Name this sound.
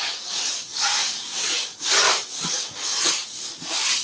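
broom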